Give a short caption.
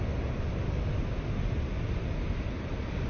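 Steady wind noise buffeting the microphone, with the wash of surf behind it.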